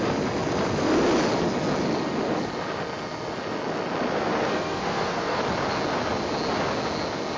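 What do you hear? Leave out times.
Steady rushing airflow noise on the onboard microphone of an EasyStar FPV model plane in flight. It swells and eases a little as the plane manoeuvres.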